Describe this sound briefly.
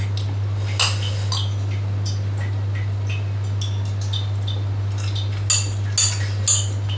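A spoon clinking and scraping in a glass bowl of bakso.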